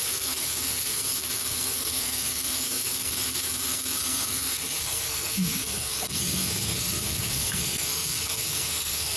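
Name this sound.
sink faucet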